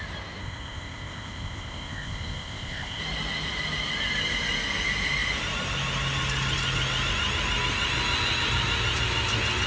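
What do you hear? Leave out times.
Train running past.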